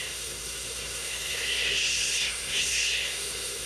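Airbrush hissing as it sprays thin black paint lines, with the air swelling louder in short spells, once for about a second near the middle and briefly again near the end, as the trigger is worked.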